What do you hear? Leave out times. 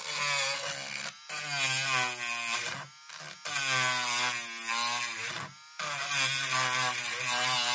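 Cordless mini rotary tool's small motor whining as its pink grinding stone works the edge of a wooden board. It runs in several loud stretches with a wavering pitch and runs more quietly between them.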